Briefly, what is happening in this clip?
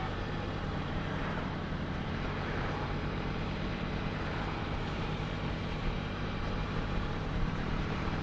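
Yamaha Mio GT scooter's small single-cylinder engine running under way, with wind rush on the microphone.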